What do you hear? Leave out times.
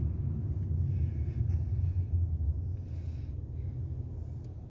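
Low, steady road and engine rumble of a moving car heard from inside the cabin, gradually growing quieter.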